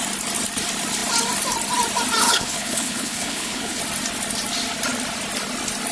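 Potato fries deep-frying in hot oil, a steady sizzle and bubbling as a wire skimmer stirs them.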